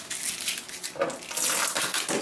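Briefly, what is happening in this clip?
Plastic wrapping crinkling and styrofoam packing rubbing and squeaking as a flatbed scanner is unpacked by hand, with small knocks and clicks of handling.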